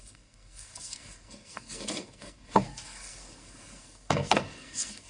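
Tools and parts being handled around a car's engine bay: faint rustling, a sharp click about two and a half seconds in, and a brief loud scrape or rub near the end.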